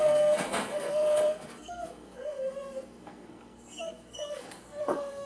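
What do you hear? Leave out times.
A dog whining in long, high, wavering whines, with a few sharp clicks of ping pong balls bouncing on hard surfaces.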